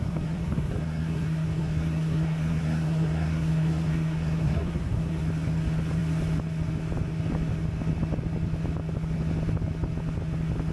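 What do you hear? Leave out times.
Small boat's motor running at a steady cruising speed, a constant, even hum that does not change.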